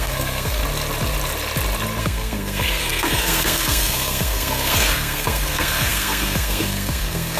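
Cauliflower florets stirred into mutton masala gravy sizzling in a pressure cooker pot. A spatula scrapes and knocks against the metal several times, and the sizzle grows louder about two and a half seconds in as the florets are turned through the hot gravy.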